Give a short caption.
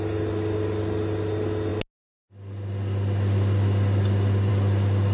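A steady low hum with no speech.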